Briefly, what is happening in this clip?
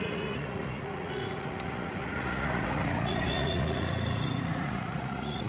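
Street traffic noise.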